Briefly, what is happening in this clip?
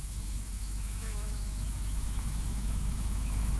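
Outdoor field ambience recorded in stereo with a pair of small condenser microphones in ORTF configuration: a steady low rumble with faint buzzing insects.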